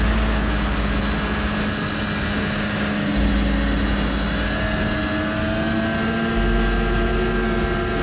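Ski-Doo MX Z snowmobile engine running at speed as the sled ploughs through powder snow, its pitch climbing slowly through the second half. A deep bass tone comes in for about three seconds at a time, in a regular pattern.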